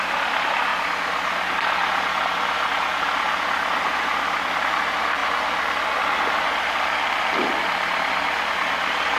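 Single-engine light aircraft's piston engine running steadily at low power with the propeller turning, heard from inside the cockpit as a constant hum and hiss. A couple of faint ticks break in.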